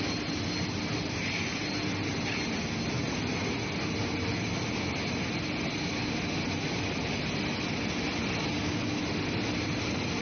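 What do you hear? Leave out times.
Long steel-bar induction hardening and tempering line running: a steady, even industrial noise with a thin, constant high-pitched whine over it.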